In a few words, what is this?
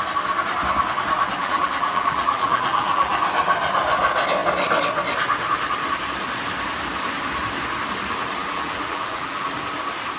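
model train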